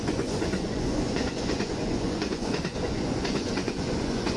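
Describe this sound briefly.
Electric rapid train passing at speed: a steady rumble of wheels on rail, with irregular sharp clicks as the wheels cross rail joints and points.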